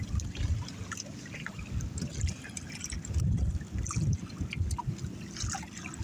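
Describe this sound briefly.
Sea water lapping and trickling against the hull of a small wooden outrigger boat, with a few low thumps.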